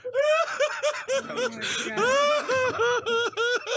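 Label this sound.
laughter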